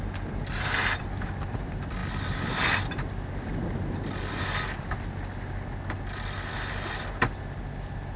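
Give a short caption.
A sailboat's sheet winch being cranked in a series of short spells, its ratchet clicking, as the sails are trimmed. Under it runs the steady low hum of the boat's inboard diesel engine.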